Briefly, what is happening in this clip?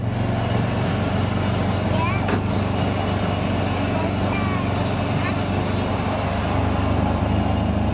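Small gasoline engine of a Disneyland Autopia car running steadily under way, heard from the driver's seat.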